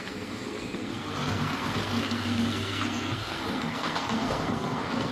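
Hornby Class 4F OO gauge model locomotive, with its motor in the loco itself, running along the layout track: a faint whir and wheel noise that builds about a second in, with a few light clicks about four seconds in. This is its test run after its melted wiring was replaced.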